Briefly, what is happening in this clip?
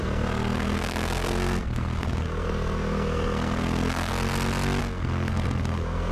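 KTM 950 Adventure's LC8 V-twin engine running through an Akrapovic exhaust with its dB killer fitted. It accelerates again and again, the pitch climbing in each gear and dropping back at every shift.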